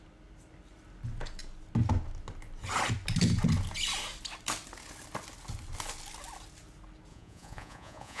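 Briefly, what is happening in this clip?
Trading card packaging being torn open and crinkled, in several noisy bursts with a few light knocks between them.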